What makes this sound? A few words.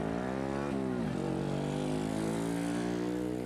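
truck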